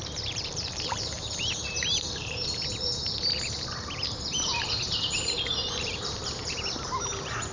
Atlantic Pond, Ballintemple, Cork, Ireland - Ducklings Feeding
A mother duck bringing her nine ducklings to feed in a small muddy puddle in the grass on the edge of the pond. The ducklings are very quiet at the start of the recording as I wanted to keep the sense of them approaching, but by the middle they're right up next to the microphone. I'd seen them use this puddle the previous day so in the morning I left my microphone there and waited for them to come along. Their cheeps, wing splashes, beak snaps and bloops, and the sounds the mother uses to talk to her chicks are all amazing. While they were feeding two hooded crows flew over (to try and catch a duckling for breakfast). Mother duck chased them away, and you can hear me running across to scare the crows too. Recorded with a Zoom H1.